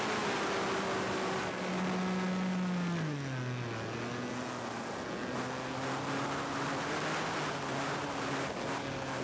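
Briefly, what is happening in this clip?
Engine of an RC PC-9 model plane, heard from on board with air rushing past: it runs at a high, steady pitch at speed.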